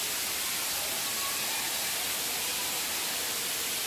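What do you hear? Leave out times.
Water-play jets and fountains spraying and splashing down onto a play structure: a steady, even rushing hiss.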